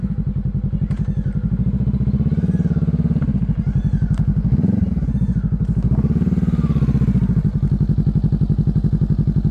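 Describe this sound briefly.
Honda CB500X parallel-twin with an aftermarket Mivv Suono exhaust. It idles.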